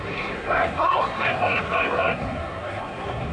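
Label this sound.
shouting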